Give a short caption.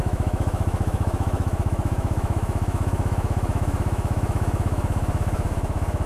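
Royal Enfield Bullet 500 EFI's air-cooled single-cylinder engine running under way at low revs, a loud, steady engine beat.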